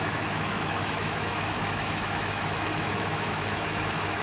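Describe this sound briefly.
Steady low machine hum with a faint hiss over it.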